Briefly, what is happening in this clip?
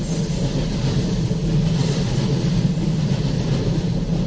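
Container wagons of a long freight train rolling past.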